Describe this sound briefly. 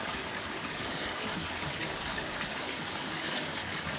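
Steady running water in a concrete fish-farm pond, the flow that keeps a current moving through the pond.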